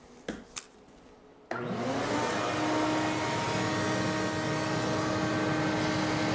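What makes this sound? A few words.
electric motor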